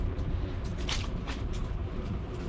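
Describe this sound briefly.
Outdoor street ambience.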